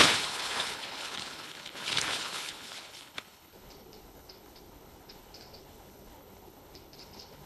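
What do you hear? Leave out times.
Crinkling and rustling.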